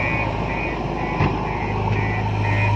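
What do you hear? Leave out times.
JCB backhoe loader's diesel engine running under load, with its reversing alarm beeping in a quick, regular train.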